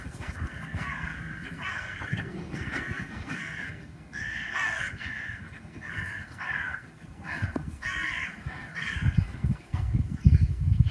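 Crows cawing over and over, a run of short harsh calls about every half second to a second. Low rumbling thumps come in near the end.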